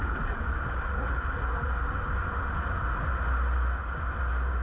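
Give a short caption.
Water rushing and a steady low rumble as a rider slides down the inside of an enclosed tube water slide.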